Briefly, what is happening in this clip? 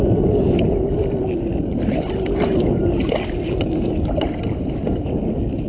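Steady low wind and water noise around a small kayak.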